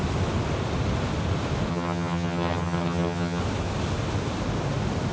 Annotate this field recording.
Tech note : Sony PCM-M10 internal microphones.